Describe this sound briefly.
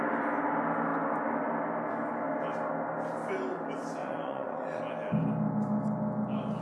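Paiste 32-inch Planet Gong (Chiron, tuned to D#2) played with a soft mallet: a dense, shimmering wash of overtones that slowly fades.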